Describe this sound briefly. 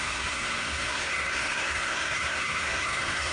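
Citroen Xsara's 1.4-litre KFW (TU3JP) petrol four-cylinder engine idling steadily.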